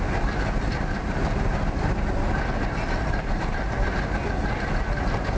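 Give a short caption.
Pony-powered sweep and its drive gearing turning an ice cream freezer: a steady mechanical clatter and rumble with a steady whine over it.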